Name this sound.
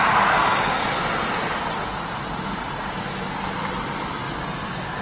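traffic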